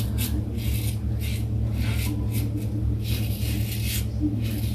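Wet-shaving strokes on the skin: a run of short, quick scraping strokes, irregularly spaced, with a longer stroke about three and a half seconds in. A steady low hum runs underneath.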